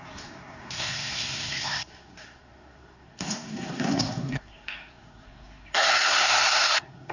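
Quick run of kitchen sounds: a brief hiss about a second in, then water pouring through a handheld pot strainer into a steel sink, then a handheld electric whisk whirring for about a second in a steel bowl of cream, the loudest sound.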